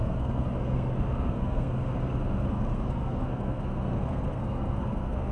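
Steady road and engine noise inside a car cruising at highway speed: an even tyre rumble under a constant low hum.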